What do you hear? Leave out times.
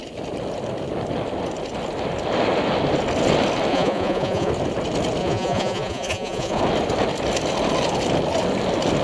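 Downhill mountain bike descending a rocky dirt trail, heard from a helmet camera: a continuous rushing noise of the ride that swells and dips, with frequent small knocks and rattles as the bike goes over stones and bumps.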